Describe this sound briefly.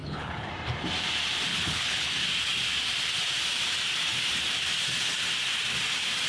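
Steam locomotive hissing loudly and steadily as escaping steam pours out around it while it moves off with its train.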